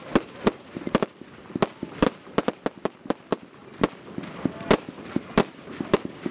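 Professional fireworks going off in rapid succession: loud, sharp bangs, about two to three a second at an irregular pace, as shots fire and burst in the sky.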